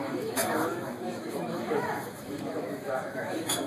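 Indistinct background chatter of several voices, with two short sharp clinks, one about half a second in and one near the end.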